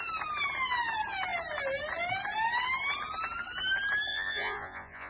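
Police car siren wailing: one slow fall and rise in pitch, then cutting off about four seconds in. Scattered hand clapping goes on behind it and is left on its own after the siren stops.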